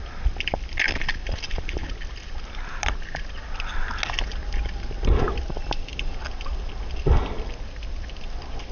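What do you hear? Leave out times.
Muffled underwater sound through a waterproof camera housing.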